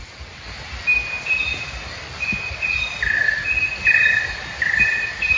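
A bird singing in the forest: a run of short, even whistled notes at two pitches, higher and lower, alternating, starting about a second in.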